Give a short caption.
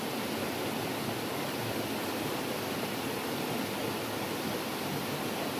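Small waterfall pouring and splashing over rocks into a pool: a steady, even rush of water.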